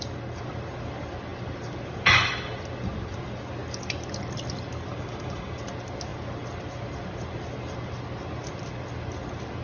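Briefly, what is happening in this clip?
Water running and dripping into a stainless-steel kitchen sink, with light scraping of a knife along salmon skin.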